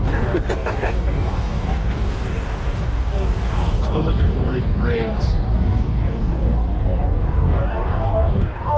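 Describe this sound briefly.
Low, steady engine and road rumble inside a bus cabin.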